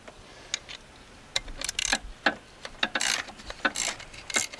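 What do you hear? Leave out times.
Socket ratchet clicking in short, irregular bursts, turning a spark plug socket on an extension and universal joint to back out a spark plug.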